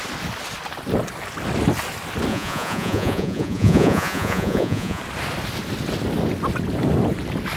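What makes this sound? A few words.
waves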